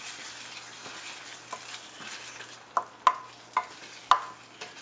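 A wooden spatula stirs ground coconut paste into masala frying in oil in a stainless steel kadai: a steady sizzle and scraping, with about five sharp knocks of the spatula against the pan in the second half.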